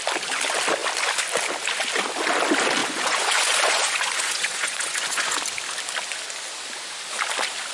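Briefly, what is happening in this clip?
A German shepherd wading and splashing through shallow river water.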